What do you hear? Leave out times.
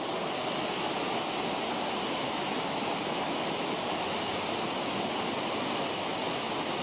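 Mountain stream rushing over rocks.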